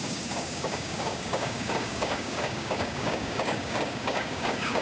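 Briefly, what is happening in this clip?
Colas Rail class 56 diesel locomotive, with its Ruston-Paxman V16 engine, hauling a freight train past.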